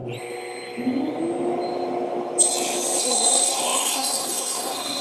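Table saw switched on: the motor spins up to a steady hum. About two and a half seconds in, a louder high-pitched hiss starts as the crosscut sled carries a stack of plywood pieces into the blade.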